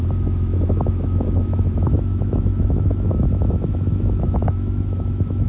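A motor vehicle's engine running steadily while on the move, a low hum with a faint high whine over it and scattered light ticks.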